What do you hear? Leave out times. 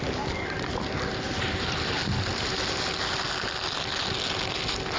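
Pot of stew boiling hard over a wood-fired camp grill, a dense bubbling and crackling.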